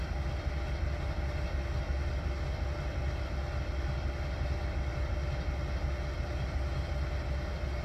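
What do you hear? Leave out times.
Union Pacific C44ACM diesel-electric locomotive idling steadily: a deep, unchanging rumble with a constant whine above it.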